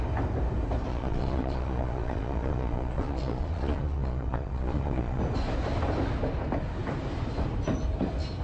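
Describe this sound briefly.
White Pass and Yukon Route passenger train rolling along the mountain track.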